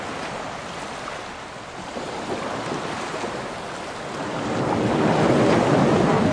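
Ocean surf and wind noise: a steady rushing that grows louder over the last couple of seconds.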